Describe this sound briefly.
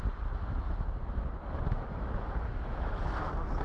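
Wind from a paraglider's flight buffeting the camera microphone.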